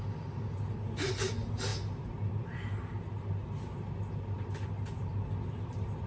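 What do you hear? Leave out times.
Steady low background hum with a few brief sharp noises.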